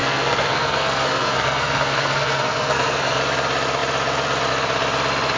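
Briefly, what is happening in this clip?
A 1978 Honda GL1000 Goldwing's liquid-cooled flat-four engine idling steadily, with no revving, shortly after being started on choke for its first run after restoration.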